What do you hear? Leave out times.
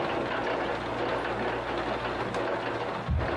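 Steady rain falling, an even hiss of drops.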